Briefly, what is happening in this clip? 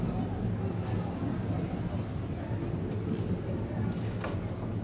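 Steady rolling rumble of wheeled marimba and keyboard-percussion carts being pushed across a hardwood gym floor, with a few faint clicks and knocks, under a murmur of voices.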